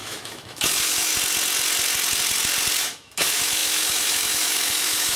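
Cordless impact gun hammering bolts out of a gearbox casing, in two bursts of about two seconds each with a short pause between.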